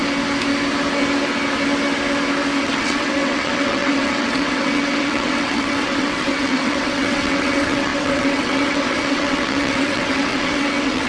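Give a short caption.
Induction forge whining with several steady high tones as it heats a steel railroad spike.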